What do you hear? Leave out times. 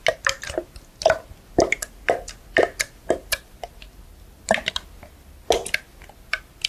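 Water sloshing inside a clear plastic bottle as it is tipped back and forth by hand: quick, irregular plops and gurgles, with a few short pauses.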